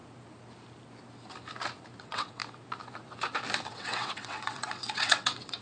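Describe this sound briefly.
Green 0.080-inch nylon trimmer line being wound by hand onto the plastic bump spool of a Murray M2500 string trimmer: irregular small plastic clicks and the scrape of line over the spool.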